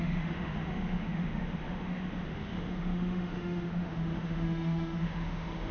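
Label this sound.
drone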